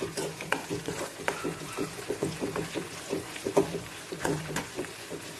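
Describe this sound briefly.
Sliced onions, ginger, garlic and curry leaves sizzling in hot oil in a metal pan, stirred with a metal spatula that scrapes and clinks against the pan many times over a steady frying hiss.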